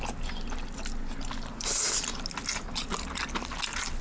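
Close-up eating sounds: noodles being slurped and chewed, a run of small mouth clicks, with a longer hissing slurp about two seconds in.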